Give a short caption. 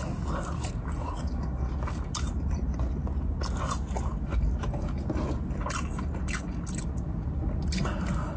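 Close-miked chewing and mouth sounds of a person eating McDonald's chicken nuggets and fries: many short wet smacks and clicks over a steady low hum.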